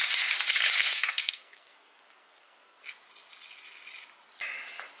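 Aerosol can of ACF-50 anti-corrosion spray hissing: one loud burst of about a second and a half, then fainter, shorter sprays later on.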